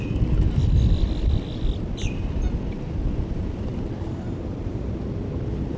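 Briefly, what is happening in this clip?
Scattered small clicks and taps from hands handling a baitcasting reel and rod, over a low rumble of wind on the microphone.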